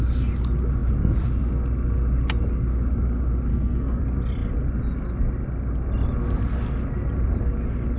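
A steady low rumble with a faint hiss above it and a few faint clicks.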